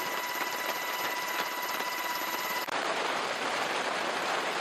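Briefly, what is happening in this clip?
Aircraft noise heard from on board: a steady engine drone with a high whine.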